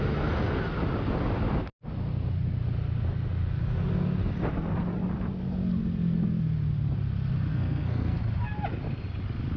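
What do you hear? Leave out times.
Yamaha NMAX scooter's engine and CVT running under way, the engine note rising and falling with the throttle, over wind and road noise.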